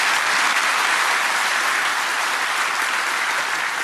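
Applause from a large audience filling a big auditorium: steady clapping that begins to ease off near the end.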